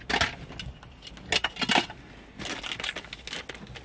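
Rustling, crinkling and light clattering of trash and small items being handled inside a car cabin, in irregular bursts, loudest about half a second and two seconds in.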